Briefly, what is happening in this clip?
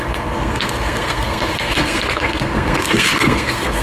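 Cardboard snack subscription box being opened by hand.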